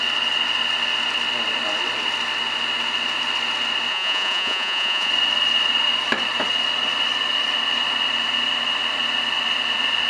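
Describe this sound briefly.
New electric water pump being primed: water poured into its port, over a steady high-pitched whine throughout.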